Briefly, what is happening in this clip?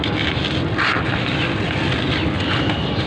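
Dry, gritty grey clumps crushed and crumbled by hand: soft gritty crunching and trickling of fine bits.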